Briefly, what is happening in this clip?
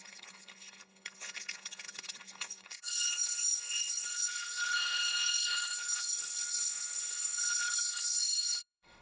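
A hand plane shaving along the edge of a curved wooden handrail piece, in repeated scraping strokes.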